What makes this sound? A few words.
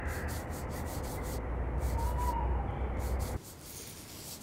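ambience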